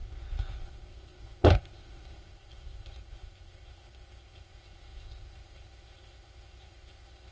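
Hand work on a crank pulley holder and its bolts at the front of a Toyota 4.7 V8. One sharp knock comes about one and a half seconds in, among faint light handling ticks, while a steady low hum stops about two seconds in.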